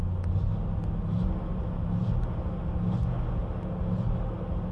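Ford F-600 truck's rebuilt 352 cubic inch V8 idling cold, heard from the cab, with the manual choke partly pushed in. The idle is steady, with a slight waver in the engine note.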